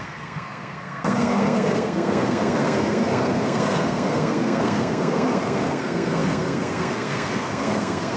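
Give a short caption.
Trains passing through a station.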